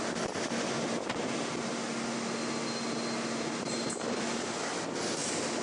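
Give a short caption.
Steady loud machinery roar from a hydraulic open die forging press at work.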